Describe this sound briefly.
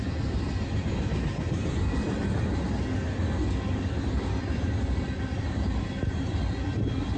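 Union Pacific coal train's hopper cars rolling past quickly, a steady rumble of steel wheels on rail with a faint high wheel squeal.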